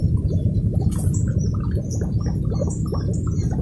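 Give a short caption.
Outdoor ambience: a steady low rumble like wind on the microphone, with scattered short high bird chirps.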